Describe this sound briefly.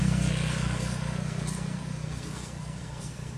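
A motor vehicle passing by.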